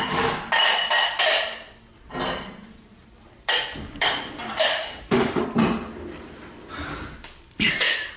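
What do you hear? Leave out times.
Dishes and cutlery clattering and clinking as they are loaded into a dishwasher, a string of separate knocks and clinks.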